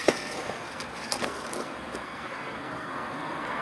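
Small stainless steel number 10 screws clicking and jingling in a plastic bag as it is opened and handled, with a sharp click near the start and a few lighter ones about one and a half seconds in, over a steady hiss that grows slightly louder toward the end.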